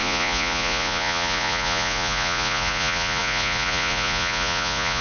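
Chevy 6.2-litre diesel V8 idling steadily, heard close up at the open engine cover inside the van.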